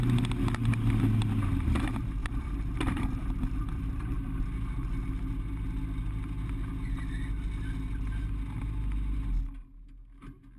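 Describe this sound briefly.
Legend race car's four-cylinder Yamaha motorcycle engine heard from inside the cockpit: it revs up steeply.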